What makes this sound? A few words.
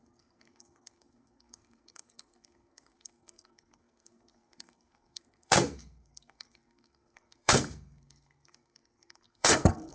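air pistol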